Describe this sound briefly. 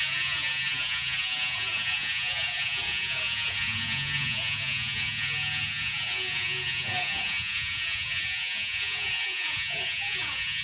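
Sword SWO2.3 six-pawl rear freehub buzzing as the rear wheel coasts with the pedals still: a fast, steady, high clicking of the pawls over the ratchet, slowly getting quieter as the wheel slows.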